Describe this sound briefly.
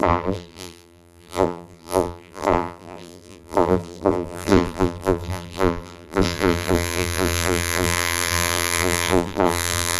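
Kitchen food-prep handling sounds as grated green papaya is squeezed over a pot through a strainer: a run of separate taps, rustles and rubbing.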